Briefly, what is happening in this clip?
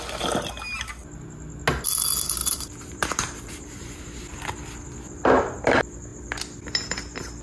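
Hot water poured into a ROK EspressoGC manual lever espresso maker and running through into a glass cup to preheat it, with several sharp clinks of glass and metal.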